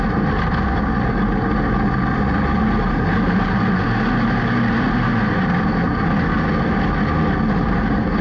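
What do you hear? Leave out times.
Engine of a small single-seat dirt-track race car at racing speed, heard onboard and loud throughout.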